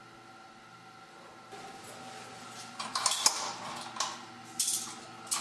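A run of sharp clinks and knocks, like metal or dishware being handled, starting about one and a half seconds in over a steady hum.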